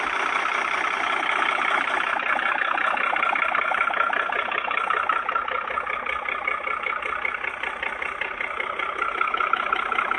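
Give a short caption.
GMC ToroFlow 478 cubic inch V6 four-stroke diesel engine running with a fast, dense knock, its level swelling and easing several times.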